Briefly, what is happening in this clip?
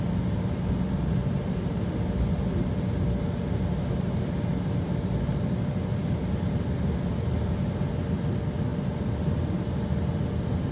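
Cabin noise of an Embraer E175LR taxiing, its twin GE CF34-8E turbofans at idle: a steady low rumble with a faint steady hum, heard from a seat over the wing.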